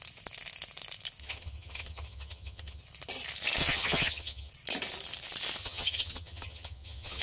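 Panch phoron spices and dried red chillies crackling in hot oil in an iron kadai. About three seconds in, a spatula stirs through the pan and the sizzle turns loud for a second or two before settling back to a steady crackle.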